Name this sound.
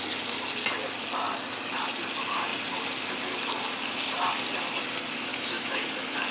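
frying food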